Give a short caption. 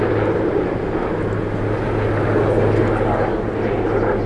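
Marine One presidential helicopter's turbine engines and rotor running.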